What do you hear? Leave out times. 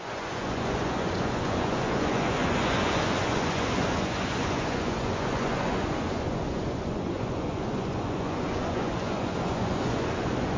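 Ocean surf washing onto a beach.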